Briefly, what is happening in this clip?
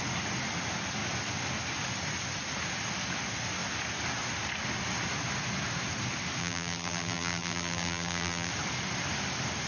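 Steady rushing noise of coal pouring from a shiploader's conveyor spout into a ship's steel cargo hold, with a low machinery hum beneath it.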